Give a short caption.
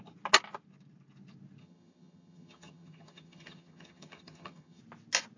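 Socket ratchet clicking and small metal tools rattling while the lawnmower carburetor's mounting bolts are loosened.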